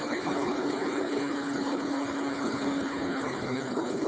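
Lifted Toyota pickup's engine running at low, steady revs as the truck crawls up a rock ledge, its pitch easing slightly lower over the few seconds.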